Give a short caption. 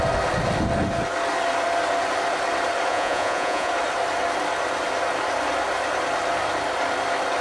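Mini lathe running steadily, its motor and gears whining while a carbide-insert tool turns a cast iron cylinder-sleeve blank.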